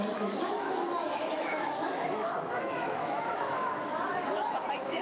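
Crowd chatter: many people talking at once, with overlapping voices and no single speaker standing out.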